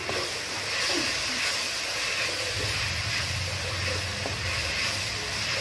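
Sliced onions, green chillies and curry leaves sizzling steadily in hot oil in a kadai while a wooden spatula stirs them, with a few faint ticks from the stirring.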